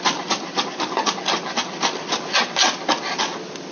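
Chef's knife mincing garlic on a cutting board: quick strikes of the blade on the board, about four a second, stopping shortly before the end.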